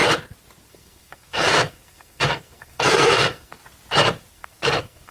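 DeWalt 12-volt cordless drill on a 3 Ah battery boring into pine with a one-inch spade bit, the bit rasping through the wood. It runs for about a second, then comes on only in short spurts with pauses between, struggling in the cut.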